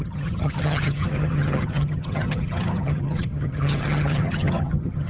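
Wind buffeting the microphone on a small outrigger boat at sea, with a low steady hum underneath and faint rustling.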